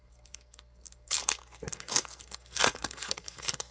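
Foil Pokémon booster-pack wrapper crinkling and crumpling in the hands, a run of sharp crackles lasting about two and a half seconds.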